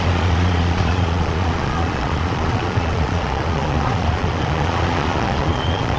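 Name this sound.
vehicle horn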